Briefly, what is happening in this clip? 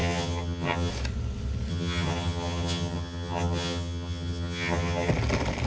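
A hand swishing and squishing through thick soap suds in water-filled sink, in uneven bouts of sloshing, over a steady low hum.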